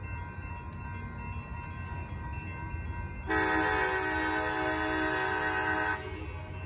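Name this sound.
train horn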